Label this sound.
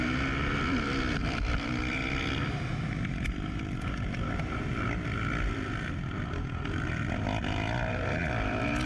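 motorcycle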